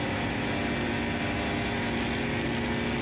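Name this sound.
motocross bike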